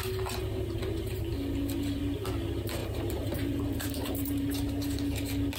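Tarot cards being shuffled by hand: soft, irregular clicks and flicks of card stock. Underneath are a steady low hum and a faint held tone that steps down in pitch a couple of times.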